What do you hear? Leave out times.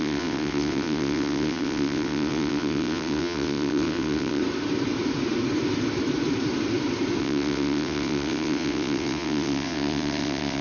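A steady, low machine hum that does not change.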